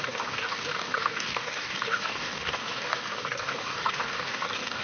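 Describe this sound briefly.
Shallow rocky stream flowing over stones: a steady rush of water with constant small trickles and gurgles.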